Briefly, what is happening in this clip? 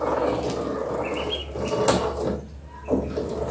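Ducklings peeping in short, high, rising chirps while they dabble and feed in shallow water.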